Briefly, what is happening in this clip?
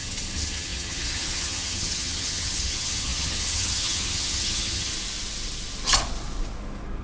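An egg frying in a non-stick pan.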